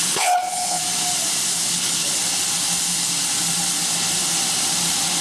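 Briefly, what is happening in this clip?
Steady loud hiss of steam escaping around the cylinders of BR Western Region 0-6-0 pannier tank No. 1501.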